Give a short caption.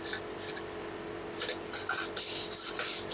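Small cardstock box handled and rubbed between the fingers.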